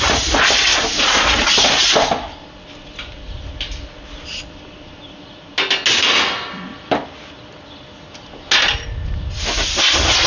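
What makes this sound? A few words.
air blow gun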